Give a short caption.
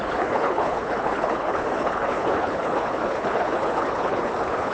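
Shallow river running over a gravel bed: a steady rush of flowing water, with a few faint clicks.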